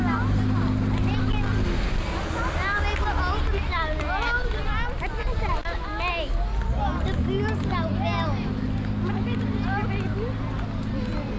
amsterdam, leidsegracht, a school children group
on a hot summer noon, a larger group of dutch school kids walking long the channel
city scapes international - social ambiences and topographic field recordings
Amsterdam, The Netherlands, 11 July